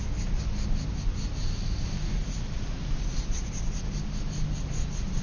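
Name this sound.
comb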